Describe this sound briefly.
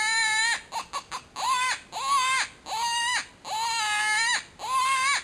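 Mouth-blown predator call sounding a series of wavering, crying wails: long drawn-out cries with short quick notes between them.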